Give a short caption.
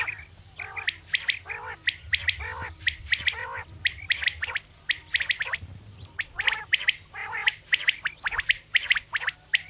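Common quail calling over and over, many short calls in quick series with brief lulls, over a faint steady low hum.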